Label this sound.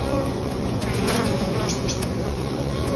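honeybees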